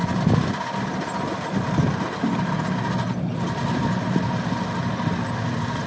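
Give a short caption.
Heavy diesel engines of earthmoving machinery running steadily, a continuous low engine drone that holds its level without pauses.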